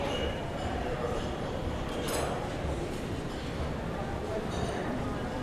Soundscapes > Indoors
AMBPubl Midday mall area at the airport, cafe closeby, Christchurch, New Zealand
Recorded 12:02 20/12/25 Sitting in a hall with various stores, one of which is a cafe where from you can hear dishes clattering. Plenty of people walking in the corridor since its noon. Two announcements for people to come to the gates. Zoom H5 recorder, track length cut otherwise unedited.